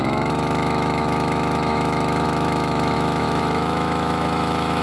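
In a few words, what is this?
brush cutter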